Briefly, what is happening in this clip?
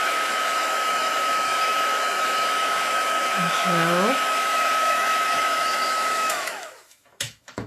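Craft heat tool blowing steadily with a constant high whine, drying the wet, splattered ink on a card.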